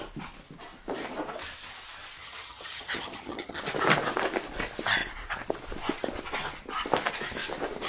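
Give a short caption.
Pugs panting hard and scuffling as they play-fight.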